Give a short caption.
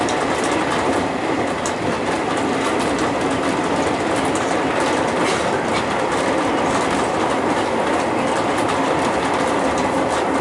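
JR East 201 series electric commuter train running at speed, heard from the driver's cab: a steady rumble of wheels on rail with a few faint clicks.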